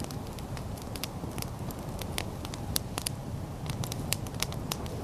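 Small twig campfire crackling: irregular sharp pops and snaps, a few louder than the rest, over the steady hiss of the flames.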